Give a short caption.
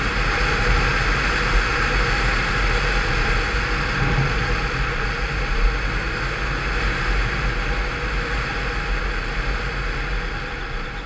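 Peugeot Vivacity 50cc scooter, derestricted through its variator and rollers, running steadily at cruising speed, its engine tone mixed with a steady rush of wind and road noise.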